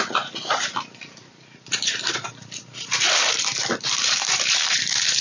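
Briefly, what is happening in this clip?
A small knife box being opened by hand.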